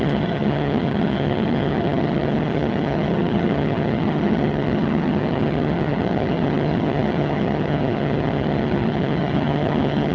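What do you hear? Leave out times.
Steady running noise of a Hokkaido Shinkansen train at speed, heard from inside the carriage: an even rumble and rushing hiss that holds constant throughout.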